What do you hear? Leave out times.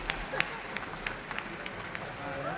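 Audience applauding a curtain call.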